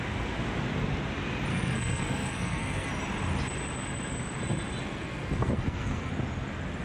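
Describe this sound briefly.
Busy city street traffic: engines of jeepneys, buses and cars running and passing in a steady wash of road noise.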